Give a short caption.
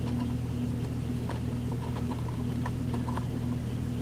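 A few faint, scattered clicks and taps of fingers pressing a glued cardstock piece onto a paper craft house, over a steady low background hum.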